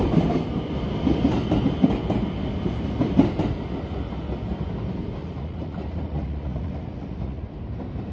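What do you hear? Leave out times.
Container flatcars of a passing freight train rolling through, a dense rumble with wheels clicking over rail joints.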